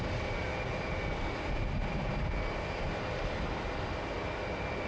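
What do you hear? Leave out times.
A Boeing 757's twin jet engines at climb power as it climbs out overhead after takeoff.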